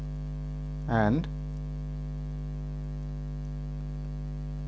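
Steady electrical mains hum, a low buzz that never changes, with one short spoken word about a second in.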